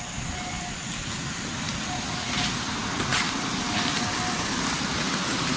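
Steady rushing of a waterfall, growing slowly louder, with a few sharp clicks about halfway through.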